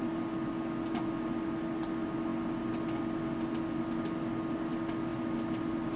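A handful of faint computer mouse clicks, scattered a second or so apart, over a steady low hum and light hiss.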